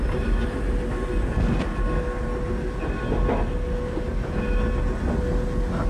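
Cab noise of Southern Pacific 2472, a Baldwin 4-6-2 Pacific steam locomotive under way: a steady low rumble and hiss, a faint steady tone, and a few sharp clanks scattered through.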